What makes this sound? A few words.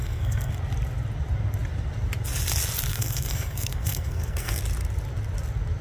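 leaves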